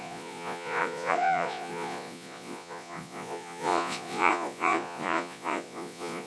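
Newborn Labrador puppies whimpering and squealing. Several high, wavering cries overlap, with shorter, sharper cries in the second half.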